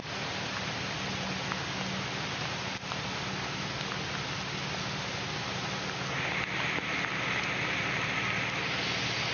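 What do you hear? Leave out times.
Jeep Wrangler TJ engine running steadily under a constant hiss of rain.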